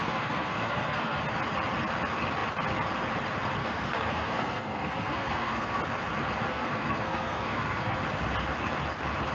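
Steady background noise through an open microphone during a pause in talk: an even hiss with a faint steady hum.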